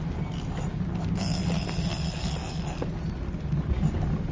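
Boat engine running steadily, with wind and water rushing past the hull. About a second in, a brief high hiss comes in for a second and a half.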